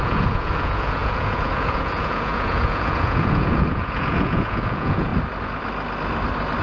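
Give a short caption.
John Deere farm tractor's diesel engine running steadily under load as it tows a stuck ride-on toy tractor out of deep snow on a strap.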